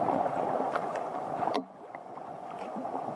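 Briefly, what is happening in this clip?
Water sloshing and splashing against a sea kayak's bow as it is paddled through choppy sea, with small splashes throughout.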